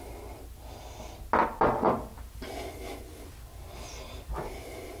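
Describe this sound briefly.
Handling noises at a bathroom counter over faint room tone.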